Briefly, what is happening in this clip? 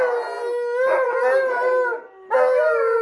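Two Alaskan malamutes and a blue bay shepherd howling together, several long howls overlapping and wavering in pitch.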